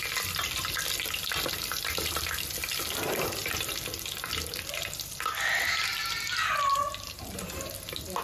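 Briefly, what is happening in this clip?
Whole spices (cinnamon, cloves, cardamom, bay leaves, peppercorns) sizzling in hot sunflower oil in an aluminium pressure cooker, stirred with a wooden spatula.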